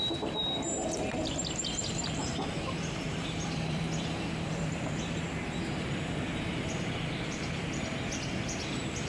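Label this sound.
chicken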